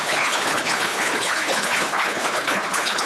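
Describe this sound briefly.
Audience applauding.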